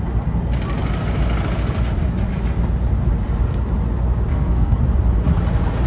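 JR East E131 series 500-subseries electric train approaching along the curve into the station, heard as a steady low rumble of the train on the rails.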